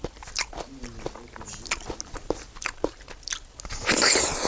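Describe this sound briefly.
Close-miked mouth sounds of a person eating milky rice pudding with the fingers: wet chewing, lip smacks and small clicks throughout.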